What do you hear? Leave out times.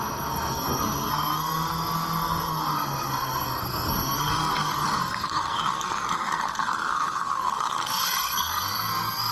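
Twin RC airplane motors and propellers whining, heard from the camera mounted on the plane.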